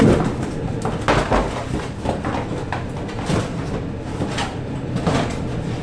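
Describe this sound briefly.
Handling of recyclables: cardboard milk cartons and empty milk cans being sorted and packed into a woven plastic bag and a cardboard box, with irregular rustling, scraping and light knocks and clinks.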